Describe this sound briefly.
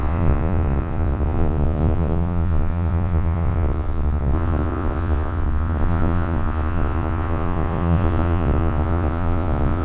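TVS Ntorq 125 scooter's single-cylinder engine running at a steady cruise around 50 km/h, mixed with wind and road noise on the onboard camera and surrounding traffic.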